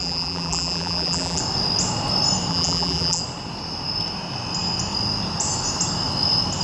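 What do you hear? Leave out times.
Evening insect chorus.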